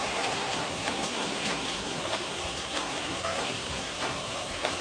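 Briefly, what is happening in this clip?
Vegetable packing line running: the steady mechanical noise of conveyor belts and a roller inspection conveyor carrying bell peppers.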